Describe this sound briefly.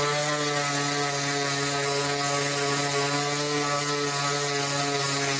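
DeWalt cordless brushless random orbital sander running steadily while sanding wood, a loud, even motor hum.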